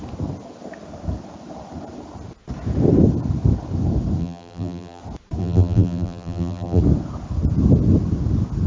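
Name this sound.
microphone noise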